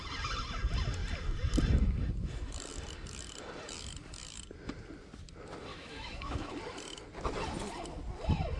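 Spinning fishing reel being cranked under the load of a hooked blue catfish, its gears turning as line is wound in. There is a low rumble about one and a half seconds in.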